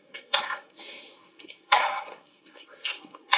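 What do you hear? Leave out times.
A person eating: slurping and chewing sounds.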